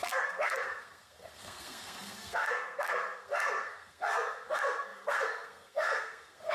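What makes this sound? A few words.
dog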